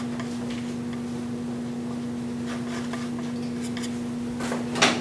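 Palette knife scraping acrylic paint across a small wooden panel in faint short strokes, over a steady low hum. A short louder noise comes near the end.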